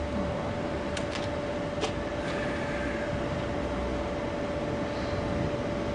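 Steady machine hum holding one constant tone over a low rumble, with three short clicks between about one and two seconds in.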